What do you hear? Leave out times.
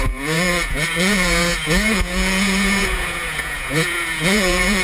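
Motocross bike's engine revving hard and easing off over and over as it is ridden round a dirt track.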